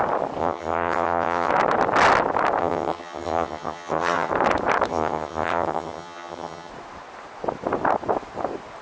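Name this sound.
wind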